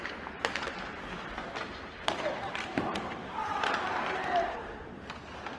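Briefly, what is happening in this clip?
Live ice hockey rink sound: players' untranscribed shouts and calls echoing in the arena, broken by several sharp knocks of sticks, puck and bodies against the boards.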